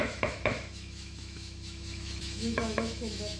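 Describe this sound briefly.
A spoon tapping and knocking against a jar and a plastic bowl as spoonfuls of garlic paste are scooped out and dropped onto raw chicken pieces.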